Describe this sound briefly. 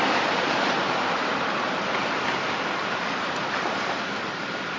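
Waves washing on the water's edge: a steady rushing hiss that slowly swells and eases, with wind mixed in.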